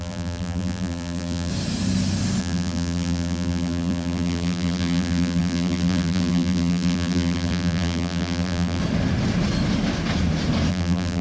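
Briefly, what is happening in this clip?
Avanti West Coast Class 390 Pendolino electric train moving slowly along the platform.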